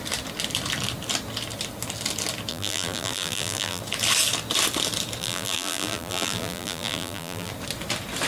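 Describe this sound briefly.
A silver foil trading-card pack wrapper being crinkled and torn open by hand: a quiet, uneven run of crackles and rustles.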